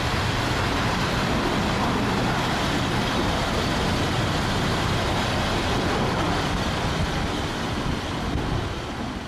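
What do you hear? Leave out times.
Jet airliner engines running.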